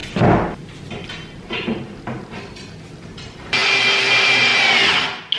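A sharp knock and a few light taps as a metal rail is fitted onto a flat-pack cabinet. Then a 12 V brushless cordless drill drives a screw for about a second and a half, its motor whine dropping as it stops, followed by a few small clicks.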